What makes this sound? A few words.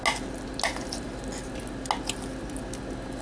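spoon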